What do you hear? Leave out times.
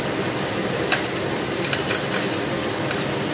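Bell peppers and mushrooms sizzling in a steel wok as a metal spatula stir-fries them, scraping and clinking against the pan many times, over a steady hum.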